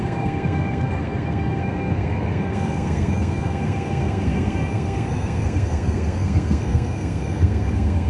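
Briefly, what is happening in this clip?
A Vivalto double-deck passenger train, hauled by an E464 electric locomotive, passing at close range with a steady rumble of wheels on rail.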